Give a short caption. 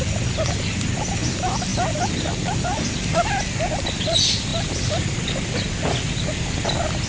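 Animals calling: a rapid run of short clucking, chirping calls.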